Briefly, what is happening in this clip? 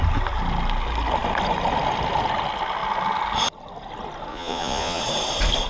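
Underwater scuba regulator breathing.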